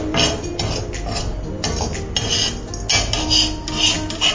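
A perforated steel skimmer scraping and clinking against an iron kadai as ghee-fried coconut pieces are scooped out, in a string of short scrapes with one sharp clink about two-thirds of the way in.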